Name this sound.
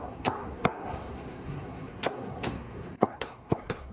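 chopping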